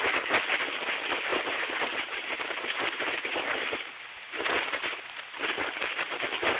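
Shortwave radio static from a received signal: a hiss of white noise that rises and falls in phrases with the cadence of speech, dipping in two short pauses about halfway through. It sounds like a voice buried in the noise, of unknown origin.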